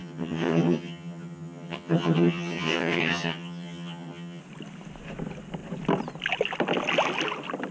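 Water splashing in three short bursts beside a kayak as a hooked redfish thrashes at the surface during the fight, with a few sharp slaps among the splashes.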